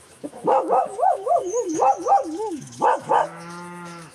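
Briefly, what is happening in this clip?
Farm animals calling: a long wavering call that drifts down in pitch.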